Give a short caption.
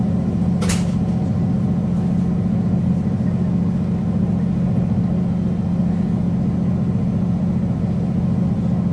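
JR Hokkaido KiHa 40 diesel railcar's engine idling steadily while the car stands stopped.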